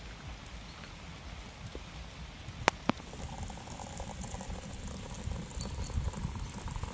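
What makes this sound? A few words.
pouring water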